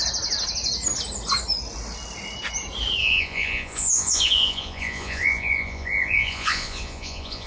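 Songbirds singing in a garden: a fast, high repeated trill near the start, then chirping and warbling phrases, the loudest about four seconds in, all faint.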